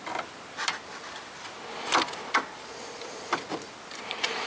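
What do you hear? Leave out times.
Irregular metal clicks and taps from pliers working a spring hose clamp onto a hose fitting at a car radiator.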